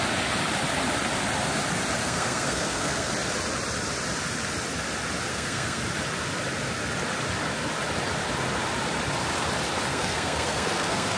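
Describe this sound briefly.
Fountain jets shooting up and splashing down into a pool, a steady rush of falling water.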